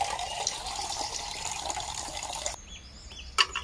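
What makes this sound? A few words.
pouring water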